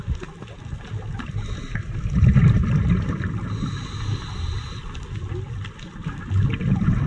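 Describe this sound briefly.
Muffled underwater sound of an underwater camera.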